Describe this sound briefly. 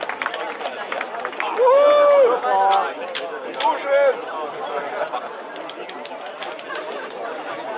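Indistinct chatter of several people talking at once.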